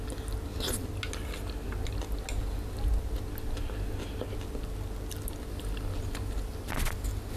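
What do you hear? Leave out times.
Close-miked chewing and biting of okra stew with lamb and rice.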